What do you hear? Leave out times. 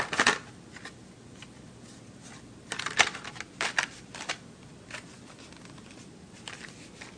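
Hot Wheels blister pack, a plastic blister on a cardboard card, being crinkled, bent and torn open by hand. It comes in irregular bursts of crackling and ripping.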